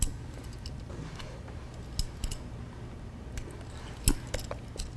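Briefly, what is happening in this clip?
A spoon tapping and scraping against a mixing bowl and baking pan as dollops of cream cheese mixture are spooned onto brownie batter.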